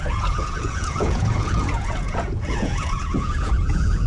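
Wind buffeting the microphone and water lapping at the hull of a small boat at sea, with a few light knocks and a faint steady high tone.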